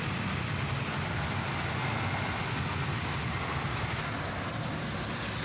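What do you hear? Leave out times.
Mixed road traffic of motorcycles, cars and diesel trucks running and passing in a steady engine rumble.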